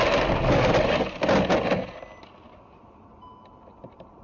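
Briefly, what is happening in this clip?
Car colliding with a truck.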